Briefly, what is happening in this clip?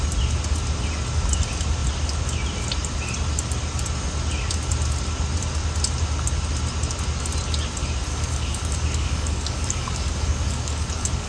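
Garden ambience: a water fountain running steadily under a low, continuous rumble, with faint, scattered bird chirps.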